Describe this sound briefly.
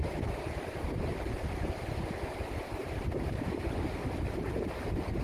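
Small mountain stream running over stones: a steady rush of water with an uneven low rumble.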